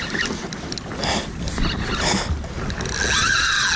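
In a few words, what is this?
fishing reel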